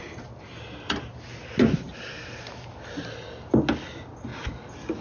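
A few scattered knocks and clicks, the loudest about one and a half seconds in and again about three and a half seconds in, over a faint steady background.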